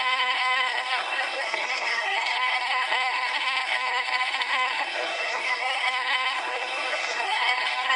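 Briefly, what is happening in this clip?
Five-chime diesel locomotive horn from the Proto-Sound 3.0 sound system of an MTH O-scale GE AC4400CW model, played through its small onboard speaker. It blows four blasts, long, long, short, long (the grade-crossing signal), over the model's steady diesel engine sound.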